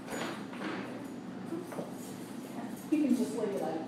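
A short, indistinct voice near the end, the loudest sound here. Before it come a soft rustle in the first second and a single light knock about two seconds in.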